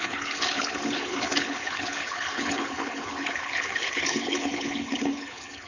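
A steady rush of water with a low hum that comes and goes, dropping away near the end.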